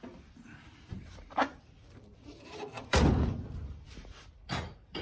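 A car door of a 1958 Chevrolet Impala hardtop slammed shut about three seconds in, with a few lighter knocks before and after it.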